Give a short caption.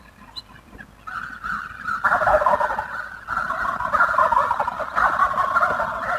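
Wild turkeys gobbling.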